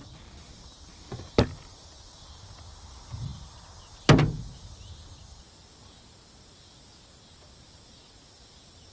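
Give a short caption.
Scattered sharp knocks and thuds of a landed fish and tackle against a small jon boat while the fish is unhooked.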